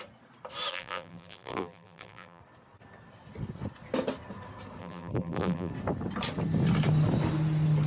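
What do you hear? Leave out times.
Handheld electric drill boring into a hardwood board in short bursts, its whine rising and falling as the trigger is squeezed and let off, among knocks and clicks of wood and tools being handled.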